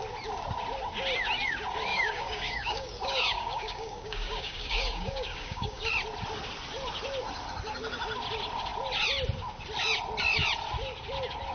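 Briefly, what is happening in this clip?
Wild birds calling and chirping in dry bush, over a lower call that repeats steadily the whole time.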